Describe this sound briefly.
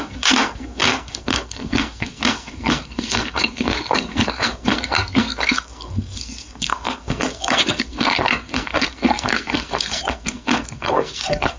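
A person eating mint chocolate chip ice cream cake close to the microphone.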